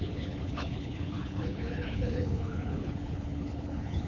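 Outdoor riverside ambience: distant voices over a steady low drone, with one sharp click just under a second in.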